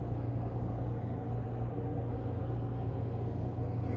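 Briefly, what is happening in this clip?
A steady low engine drone, holding one deep pitch with no revving or change in level.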